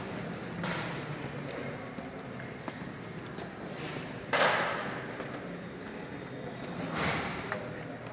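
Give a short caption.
Indistinct background voices of people nearby.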